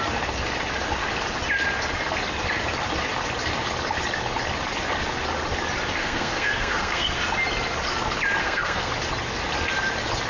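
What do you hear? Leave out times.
Small forest stream trickling and gurgling steadily, with scattered short high notes and quick rising sweeps.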